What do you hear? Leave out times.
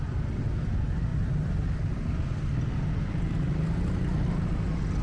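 Steady road-traffic noise along a busy market street: a continuous low rumble of passing vehicles with a haze of street noise over it.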